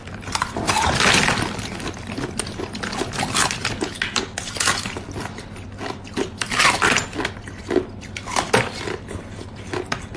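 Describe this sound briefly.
Close-miked biting and chewing of ice, with many rapid crunches in quick succession.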